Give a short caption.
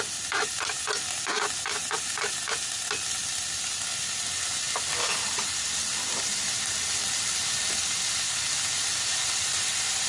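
Diced onion and tomato raked off a plastic cutting board into a hot stainless skillet of olive oil: a utensil taps and scrapes on the board and pan in a quick run of sharp clicks, while the oil starts to sizzle.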